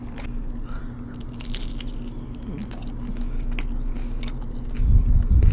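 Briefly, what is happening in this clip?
Close-miked biting, crunching and chewing of a Korean corn dog's crispy coating, with many sharp crackly clicks.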